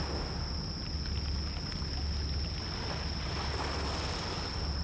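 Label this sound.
waves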